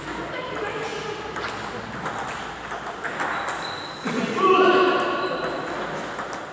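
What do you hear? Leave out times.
Table tennis ball being hit back and forth in rallies: repeated sharp clicks of the ball on rubber-faced paddles and the tabletop, echoing in a large hall.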